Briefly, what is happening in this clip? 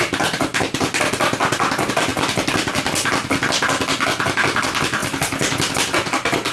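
A deck of tarot cards being shuffled by hand.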